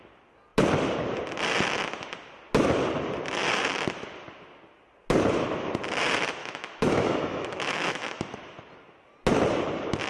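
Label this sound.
fireworks cake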